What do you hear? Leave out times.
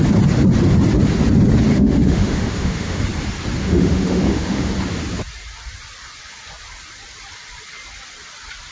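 Thunderstorm.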